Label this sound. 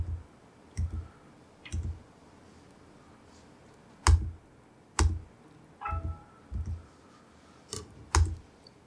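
keyboard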